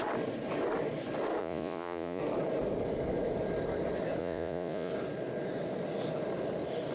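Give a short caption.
Longboard wheels rolling over asphalt: a steady rumble.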